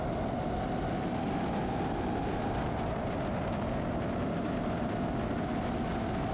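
DJI FPV drone's motors and propellers whining steadily in flight, heard from the camera mounted on the drone, with a rush of air noise underneath.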